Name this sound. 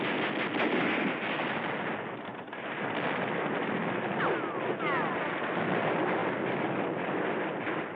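gunfire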